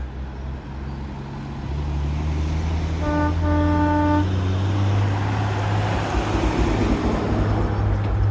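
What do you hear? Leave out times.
Historic road vehicles passing one after another, their engines making a low steady drone that swells and fades with each pass.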